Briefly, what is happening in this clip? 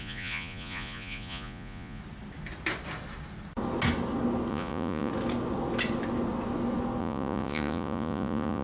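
Milk being poured from a plastic jug into a wooden bowl, a soft trickle.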